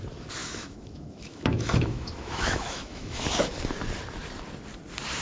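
Cloth rustling and handling noise right at the microphone as a jacket sleeve and hand brush past it, with a dull knock about one and a half seconds in.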